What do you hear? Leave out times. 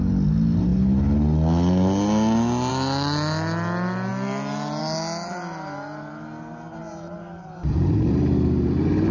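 A string of cars, among them a Porsche Cayman, a Dodge Charger and a Ford Mustang GT, accelerating hard one after another as they pull out of a car meet. Each engine revs up with a steeply rising pitch, some dropping back at a gear change and climbing again, in about six short separate pulls.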